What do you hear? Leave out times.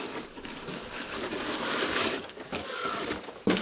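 Cardboard shipping box being handled and torn open.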